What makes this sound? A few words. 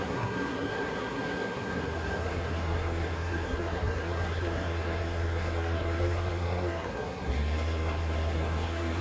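bulldozer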